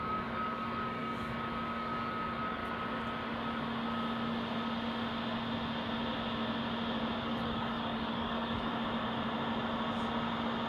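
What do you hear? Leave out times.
Airbus A321neo twin turbofan engines at taxi power: a steady jet whine and rush, growing louder as the airliner turns and heads toward the listener.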